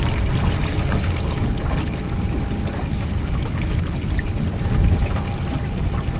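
Water slapping and sloshing against a small boat's hull over a steady wind rumble on the microphone.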